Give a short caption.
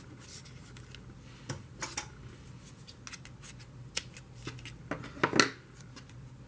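Scissors snipping now and then, with the light rustle and taps of cardstock being handled, as small scrap pieces of adhesive foam are cut and pressed onto the back of a paper circle.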